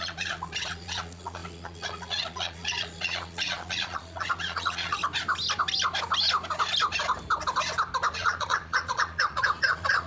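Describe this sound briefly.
Chukar partridges calling.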